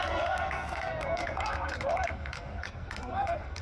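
A small group of people shouting and cheering in overlapping calls, with sharp hand claps scattered throughout, over a steady low hum.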